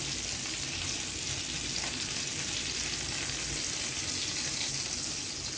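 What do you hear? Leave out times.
Red snapper frying in hot cooking oil in a pan: a steady sizzle with scattered small crackles.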